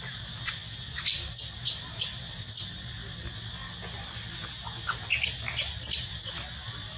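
Baby macaque giving short, high-pitched squeaks in two quick runs, one about a second in and another past the middle, the last squeak of the first run sliding in pitch.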